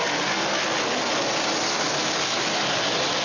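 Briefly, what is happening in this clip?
Several race cars' engines running hard together, their pitches rising and falling as they lap the track.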